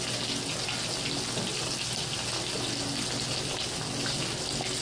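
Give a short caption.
Oil sizzling steadily around two breaded chicken cordon bleu rolls deep-frying in a pan over low heat, with an occasional small pop or crackle.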